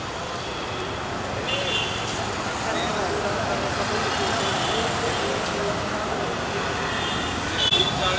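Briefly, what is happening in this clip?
Street traffic noise with several people talking at once, and a few short high tones now and then.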